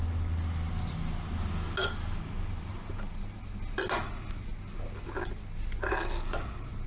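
Metal teaspoon clinking and scraping against a terracotta clay bowl while scooping baked rice pudding: a handful of light, scattered clicks, the sharpest about four seconds in, over a low steady hum.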